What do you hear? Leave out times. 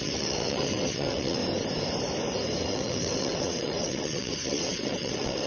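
Gas camping stove burning under a kettle, fed by a hose from a butane canister, with a steady rushing hiss from the burner flame.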